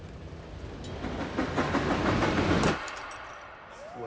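Tram rumbling and clattering along its rails, growing louder from about a second in and cutting off abruptly about three seconds in.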